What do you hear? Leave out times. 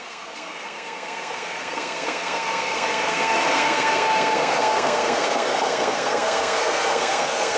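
PESA ELF2 electric multiple unit passing at speed.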